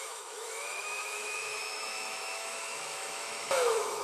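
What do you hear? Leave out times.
Electric blender's small dry-grinding jar running, grinding roasted cumin and ajwain (carom) seeds into powder.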